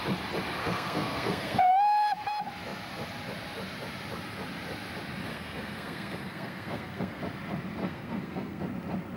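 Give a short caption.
GWR City-class 4-4-0 steam locomotive City of Truro passing at speed with a train.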